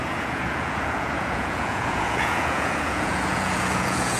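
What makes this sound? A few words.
bus engine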